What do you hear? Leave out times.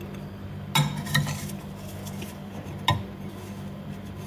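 Metal spoon clinking against a glass bowl of scraped freezer frost: five sharp clinks with a short ring.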